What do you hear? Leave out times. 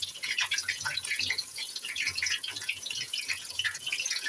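Besan-battered eggplant slices deep-frying in hot oil in a wok, sizzling with a dense run of irregular crackles and pops.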